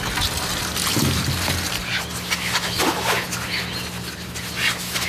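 Freshly hauled crab ring handled on a wooden dock: water dripping from its wet netting, with scattered clicks and knocks and a thump about a second in.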